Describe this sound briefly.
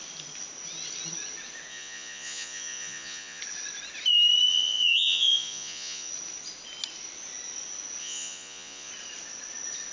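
Northern Schiffornis (Thrushlike Schiffornis) singing.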